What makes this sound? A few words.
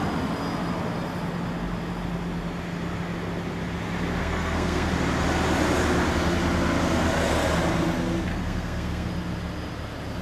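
road traffic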